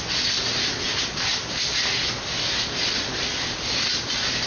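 Foam sponge brush spreading Mod Podge over a paper print glued to foam core board: faint, soft brushing strokes, a few a second and irregular.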